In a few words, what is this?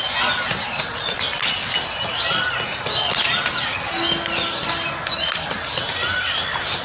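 snapping stalks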